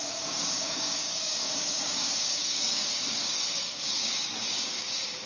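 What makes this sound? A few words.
metro train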